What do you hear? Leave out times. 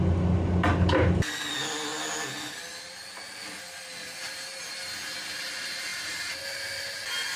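Plywood being worked with a hand tool.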